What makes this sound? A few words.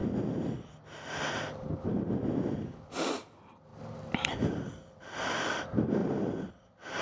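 breathing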